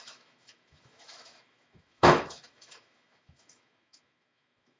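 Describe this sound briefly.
Scattered handling noises as a person moves objects about: rustling, clicks and knocks.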